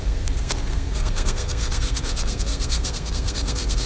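Sandpaper rubbed quickly back and forth over a small piece of magnesium metal, a fast run of scratchy strokes at about eight a second that pause briefly near the start. The rubbing scours the oxide layer off the metal's surface.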